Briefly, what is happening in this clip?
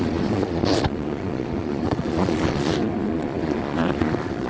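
Motorboat engine humming steadily as boats pass on the water, under wind noise on the microphone and the wash of the sea.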